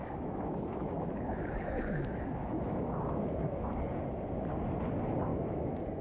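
Steady rush of seawater and splashing close by as a surfer paddles into and rides a small wave.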